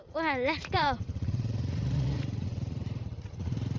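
Small motorcycle engine running steadily with a low, even putter, coming in about a second in.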